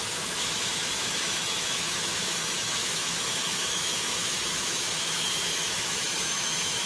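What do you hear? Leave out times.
L1011 TriStar APU, a twin-shaft ST6L-73 gas turbine derived from the Pratt & Whitney PT6, running loudly and steadily.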